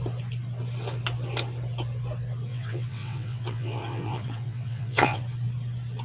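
Close-up chewing of ham on bread with the mouth closed: irregular wet mouth clicks, one louder smack about five seconds in, over a steady low hum.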